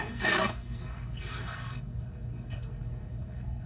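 A steady low electrical hum, with a brief vocal sound about half a second in and a soft scratch of a pen on a notepad about one and a half seconds in.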